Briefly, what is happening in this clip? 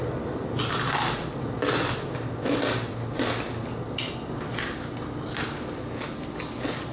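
Close-up eating sounds of crispy pata, deep-fried pork leg: irregular sharp crunches and crackles of the fried skin as it is pulled apart, bitten and chewed.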